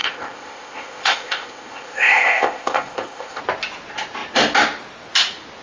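Clicks and knocks of a 1950s Vactric W404 cylinder vacuum cleaner being handled as its hose is fitted, with a short scrape about two seconds in and the loudest knocks near the end.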